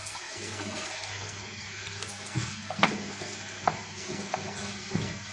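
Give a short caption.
Water sloshing in the drum of a toy Miele W1 washing machine as it turns socks during a rinse, over a low steady hum from the machine.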